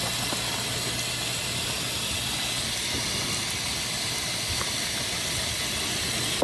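Steady, even background hiss with no distinct events, and a voice breaking in loudly near the end.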